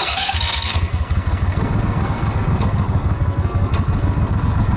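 Air-cooled surface-drive mud motor on a jon boat running steadily with a rapid, even low pulse, after a burst of noise in the first second.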